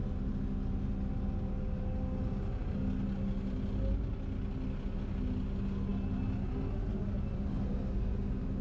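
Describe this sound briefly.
Heavy diesel earthmoving machinery running steadily with an even, unbroken engine drone, and a few faint clicks and knocks.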